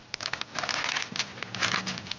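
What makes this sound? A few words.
paper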